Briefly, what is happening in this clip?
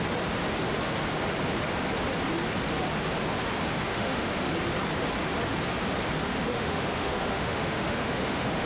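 Steady rush of the Manavgat River pouring over the wide, low Manavgat Waterfall.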